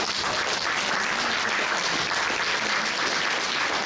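Audience applauding in a hall, the clapping starting all at once and holding steady.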